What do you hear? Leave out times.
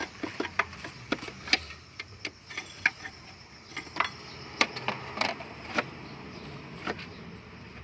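Hand tools working on the fan clutch nut and cooling fan behind the radiator shroud. Irregular metallic clicks, knocks and scrapes come in clusters.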